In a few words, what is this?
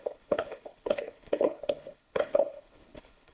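spoon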